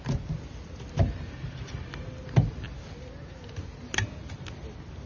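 A few sharp, scattered plastic clicks and knocks, about four, as a windshield wiper blade's mounting clip is handled and pushed onto the wiper arm.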